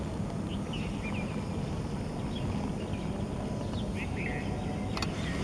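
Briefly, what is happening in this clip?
Outdoor ambience: a steady low rumble with a faint hum.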